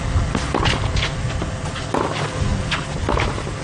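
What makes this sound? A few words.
tennis ball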